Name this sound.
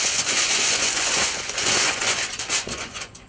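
aluminum foil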